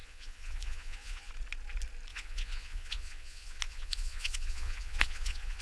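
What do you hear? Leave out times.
Mountain bike riding fast down a dirt singletrack: a steady low wind rumble on the microphone.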